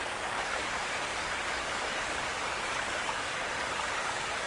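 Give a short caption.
Steady rush of running water from a stream.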